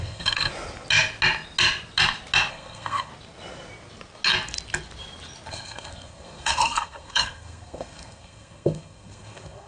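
Metal spoon clinking and scraping against a glazed clay dish while rice is served: a quick run of five taps about a second in, then a few scattered clinks.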